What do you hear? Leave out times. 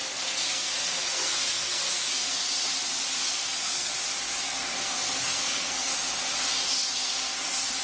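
Running shop machinery: a steady loud hiss with a constant hum underneath.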